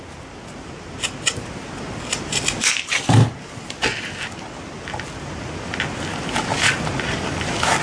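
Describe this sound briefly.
Scissors snipping jute twine in short, scattered cuts, with small handling clicks and a few louder sharp knocks.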